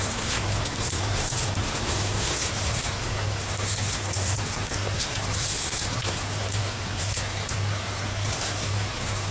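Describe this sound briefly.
Kitchen knife trimming and peeling scallions on a countertop: scattered short cuts, snaps and rustles as leaf tips are cut off and dead outer leaves stripped away. A faint steady low hum runs underneath.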